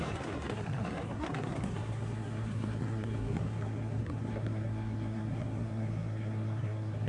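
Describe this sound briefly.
A small propeller airplane's piston engine and propeller droning steadily at cruise, heard from inside the cabin.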